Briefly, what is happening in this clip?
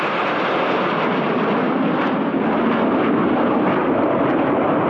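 Jet noise from a formation of Aermacchi MB-339 PAN jet trainers, each with a single Rolls-Royce Viper turbojet, passing overhead.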